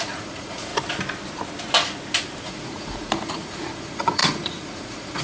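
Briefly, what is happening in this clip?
Irregular light knocks and clicks of a plastic tub being rocked on a wooden bench to agitate the etching solution around a circuit board, over a faint steady hum.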